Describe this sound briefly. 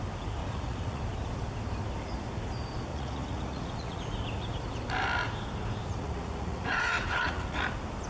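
A crow cawing harshly.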